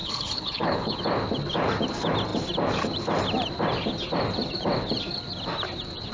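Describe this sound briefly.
Hen feeding at a tray of grain.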